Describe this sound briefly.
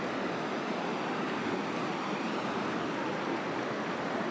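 Small waves breaking and washing up on a sandy shore, a steady rush of surf.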